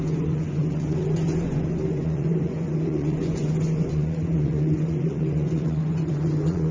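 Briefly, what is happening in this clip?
Domestic pigeons cooing.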